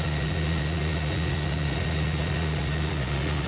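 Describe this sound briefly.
Honda GL1800 Gold Wing's flat-six engine on its stock exhaust.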